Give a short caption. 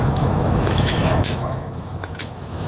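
Flip-top lighter being handled to relight a smoke.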